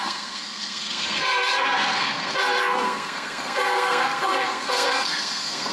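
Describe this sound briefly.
BNSF diesel freight locomotive's air horn blowing a series of blasts for a grade crossing.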